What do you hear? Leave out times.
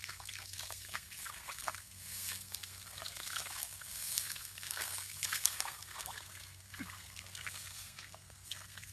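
Shallow water splashing and trickling in quick, irregular little bursts, with a low steady hum underneath.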